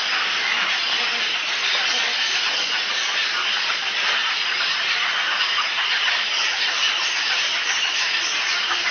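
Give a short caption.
Steady din of a large egret colony, many birds calling at once.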